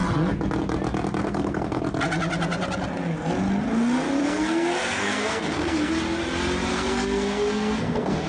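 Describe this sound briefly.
2018 Ford Mustang GT's 5.0-litre V8 revving in repeated rising and falling sweeps during a drag-strip burnout.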